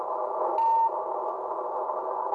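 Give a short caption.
Morse code (CW) signal heard through a ham radio receiver: a single steady-pitched tone keyed on and off in dots and dashes over a constant hiss of band noise, narrowed by an audio filter.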